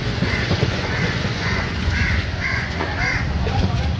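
Crows cawing repeatedly, with about six short calls roughly half a second apart, over a low steady background rumble.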